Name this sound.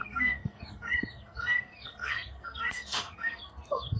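birds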